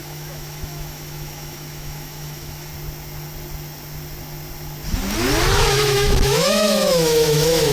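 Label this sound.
quadcopter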